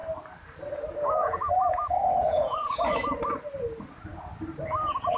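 Zebra dove (perkutut) cooing: three phrases, each a quick run of about four rising-and-falling notes, with lower cooing notes between them.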